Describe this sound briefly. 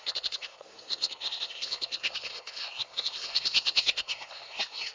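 A flock of wandering whistling ducks calling: dense, overlapping high whistles and twitters with no pauses, rising and falling in loudness. This is a recording used as a lure call.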